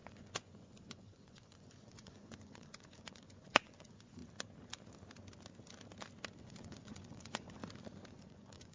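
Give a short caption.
Wood fire crackling: a dense, irregular run of sharp pops and snaps, some much louder than others, over a faint hiss from the burning coals.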